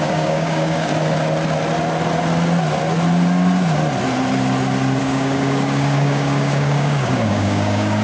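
Small four-wheel drive's engine running steadily under load as it wades through deep creek water. Its pitch rises a little about two and a half seconds in, drops a second later, and steps down again near the end.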